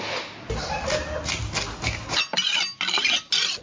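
Kitchen knife scraping and tapping against a wooden chopping board, in a run of quick, irregular strokes that thicken in the second half.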